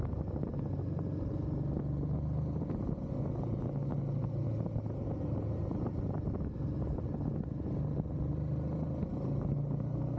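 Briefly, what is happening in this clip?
Royal Enfield Himalayan 450's single-cylinder engine running under way, its note rising and falling as the throttle changes.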